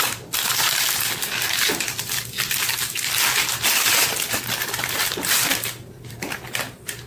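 Plastic sleeve crinkling and tearing as it is pulled off a sardine tin: a rapid run of crackles for about six seconds that then thins to a few faint clicks.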